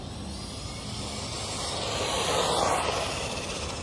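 Traxxas Mini E-Revo VXL 1/16 brushless RC truck running on pavement: a high electric-motor whine that bends in pitch over tyre noise, swelling to a peak about two and a half seconds in and then fading as it passes.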